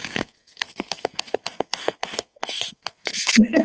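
A quick run of sharp clicks and rustles, about five a second, followed by a brief fragment of a voice near the end.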